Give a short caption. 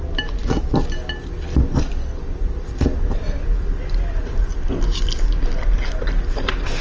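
Eating salad.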